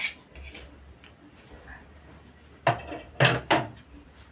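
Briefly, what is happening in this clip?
Metal fork and spoon clinking against a glass bowl of grated potato and flour while it is stirred.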